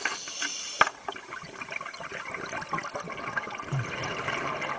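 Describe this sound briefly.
Scuba regulator breathing heard underwater.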